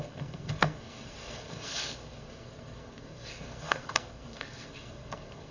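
Pages being handled and turned at a lectern: a few soft clicks and knocks, with a short paper rustle a little over one and a half seconds in.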